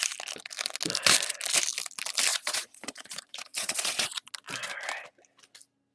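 A foil trading-card pack wrapper being torn open and crinkled by hand, a dense run of crackling and rustling that stops about five and a half seconds in.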